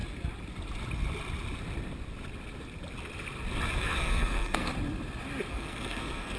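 Sea water sloshing and lapping around a GoPro camera in its waterproof housing at the water's surface, with a sharp knock right at the start and a few quick clicks near the end before the sound cuts off suddenly.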